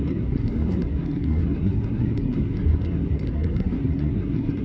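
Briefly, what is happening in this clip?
Cabin noise of a Boeing 737-800 taxiing: a steady low rumble from its CFM56-7B turbofan engines at low power, with a faint high whine held at a steady pitch.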